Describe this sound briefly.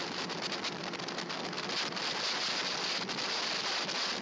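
A 36-foot Skater catamaran powerboat's engines droning steadily at high speed, with wind and water rushing past the open cockpit. The sound grows steadily louder through the run as the wind rush builds.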